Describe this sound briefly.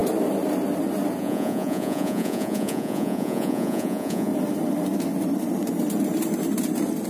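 Cabin noise of a Bombardier Q400 turboprop airliner rolling on the runway: a loud, steady engine drone with low humming tones and the rumble of the main-gear tyres on the tarmac.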